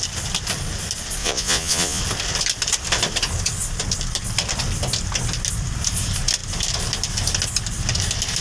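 Hailstorm pelting a vehicle: a dense, irregular patter of hailstones and heavy rain striking the roof and windows, over the low rumble of the vehicle itself.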